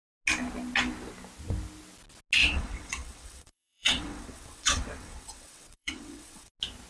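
Close-miked chewing of boiled chicken: about seven sharp, wet mouth clicks and lip smacks at uneven intervals, each dying away quickly.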